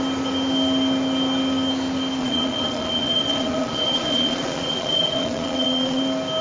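A few steady held tones at different pitches sounding together, faint, fading out near the end.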